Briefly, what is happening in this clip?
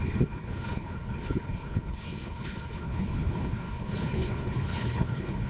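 Loaded coal train's gondola cars rolling past.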